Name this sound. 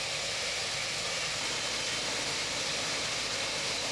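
noise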